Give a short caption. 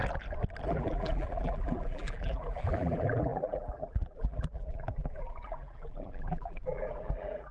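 Muffled gurgling and churning of lake water heard through a submerged camera, with bubbles and paddling stirring the water.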